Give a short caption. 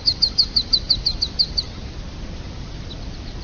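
Wild songbirds singing over a steady low background hiss.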